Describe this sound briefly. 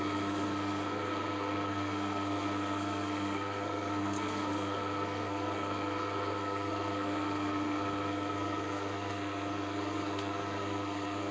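Drill running at about 500 rpm as its 1.5 mm bit bores through the head of a socket cap screw to make a safety-wire hole: a steady hum with several fixed tones.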